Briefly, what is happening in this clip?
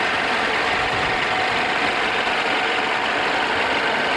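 2017 Mercedes-Benz E200's 2.0-litre turbocharged M274 inline-four idling steadily.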